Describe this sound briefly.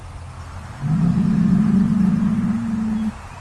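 Cows mooing.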